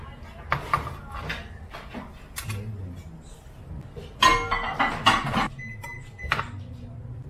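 Metal tongs clicking and scraping on a wooden cutting board and clinking against a glass baking dish as meat slices are moved across. A cluster of louder clinks comes about four and a half to five and a half seconds in.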